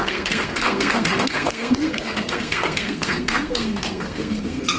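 A small audience applauding, the clapping thinning out and dying down toward the end, with voices murmuring under it.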